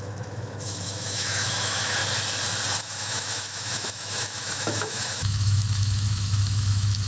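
Beef steak sizzling in a frying pan of hot melted butter. The sizzle jumps up about half a second in as the meat goes into the pan, and carries on as it sears over high heat. Near the end the sizzle thins and a low steady hum comes in under it.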